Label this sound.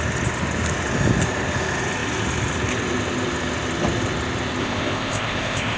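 machinery hum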